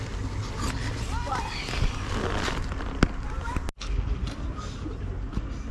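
Honda X4 motorcycle's inline-four engine idling at standstill, a steady low rumble, with faint voices in the background. The sound drops out for an instant about three and a half seconds in.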